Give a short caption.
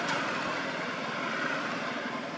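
Motorbikes passing close by on a road.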